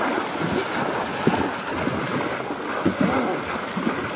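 A person running through shallow river water, each stride splashing loudly, over a steady rush of churned water.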